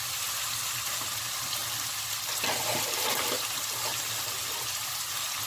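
Ham and tomato sofrito sizzling gently in a frying pan, a steady quiet hiss, with a couple of soft taps near the middle as flour is tipped in.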